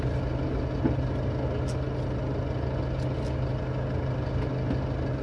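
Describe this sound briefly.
Flatbed tow truck's diesel engine idling steadily with a low hum, with a few faint clicks and knocks.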